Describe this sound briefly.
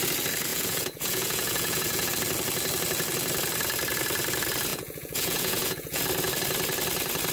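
Air impact wrench hammering on the seized flywheel nut of a Villiers Mk40 engine: a light start.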